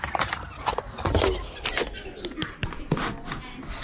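Cardboard box being handled and turned over by hand: a string of irregular taps, knocks and rustles.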